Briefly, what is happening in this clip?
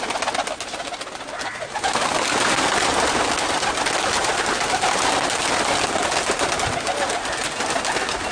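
Domestic pigeons in a wire-mesh aviary.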